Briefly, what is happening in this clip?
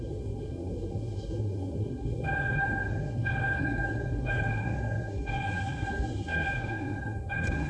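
Steady low rumble of a car driving slowly, heard from inside the cabin.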